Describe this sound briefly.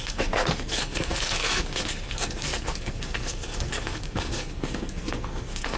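Tape-wrapped cardboard knee pad being forced into a snug fabric sleeve: irregular crinkling and rustling with sharp crackles.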